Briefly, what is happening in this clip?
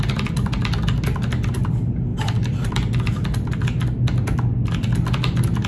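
Fast, continuous typing on a Qwerkywriter typewriter-style mechanical keyboard with round keycaps: a dense stream of key clacks, broken by a few brief pauses.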